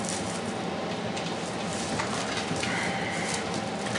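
Dry broomcorn straws rustling with scattered light crackles as twine is wound around the broom's bundles, over a steady background hum.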